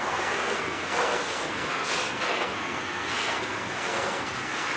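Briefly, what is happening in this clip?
Freight wagons loaded with steel billets rolling past: steady noise of steel wheels on rail, with repeated clacks as the wheelsets run over rail joints.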